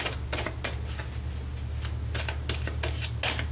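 A tarot deck being handled: a string of sharp, irregular clicks and taps of the cards, some in quick clusters, over a faint low hum.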